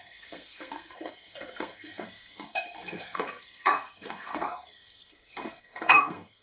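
A spatula stirring soya chunks into thick masala in a non-stick pot: irregular scrapes and knocks against the pan, with sharper knocks about three and a half and six seconds in.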